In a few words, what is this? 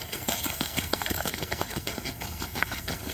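footsteps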